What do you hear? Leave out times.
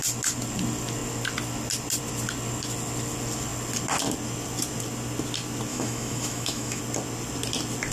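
Small plastic toy doctor instruments being handled and set down on a tabletop.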